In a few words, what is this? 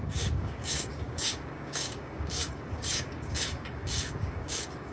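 ratchet wrench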